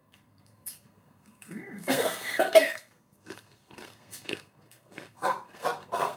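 A person coughing: one loud, rough cough about one and a half seconds in, then a run of short coughs, about three a second.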